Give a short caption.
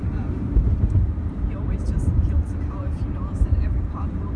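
Car interior road and engine noise, a heavy steady low rumble while driving at speed.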